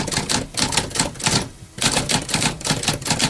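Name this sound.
typewriter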